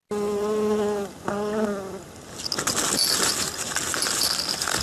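A flying insect buzzing close by with a steady hum for about two seconds, briefly interrupted partway. It gives way to a crackling rustle of dry reed stalks and handling noise, with scattered clicks.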